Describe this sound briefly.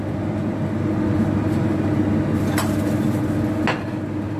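A steady mechanical kitchen hum.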